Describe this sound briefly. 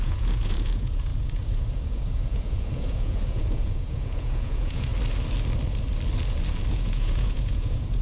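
Wind buffeting an action camera's microphone while it moves along a road: a loud, steady low rumble with a hiss above it that swells now and then.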